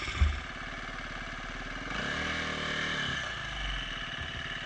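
Enduro dirt bike engine running at low revs, with a short loud thump about half a second in and a rev that rises and falls a couple of seconds in.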